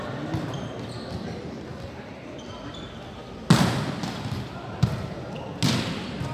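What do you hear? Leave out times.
Volleyball rally in a sports hall.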